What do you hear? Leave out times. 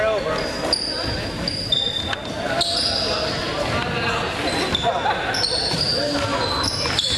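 Basketball being dribbled on a hardwood gym floor, with short high sneaker squeaks and players' and spectators' voices ringing in a large hall.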